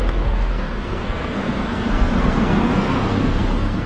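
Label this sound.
car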